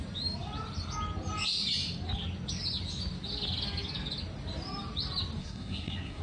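Small birds chirping in short, scattered notes, a louder flurry about one and a half seconds in, over a steady low background rumble.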